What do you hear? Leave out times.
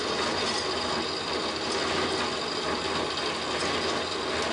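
Vertical bandsaw running steadily, its blade cutting through an aluminium soft-jaw blank fed by hand, with a faint ticking over the steady cutting noise.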